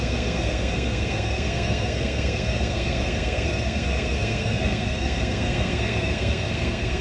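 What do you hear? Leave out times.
Steady in-flight cockpit noise of an A-10 Thunderbolt II, its two TF34 turbofan engines and airflow heard from inside the canopy.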